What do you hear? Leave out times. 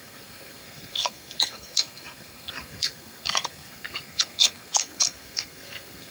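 A fresh green wild plant stem being stripped and eaten by hand.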